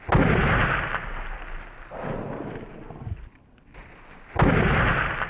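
Two loud shotgun shots about four seconds apart, each a sudden bang that trails off over about a second.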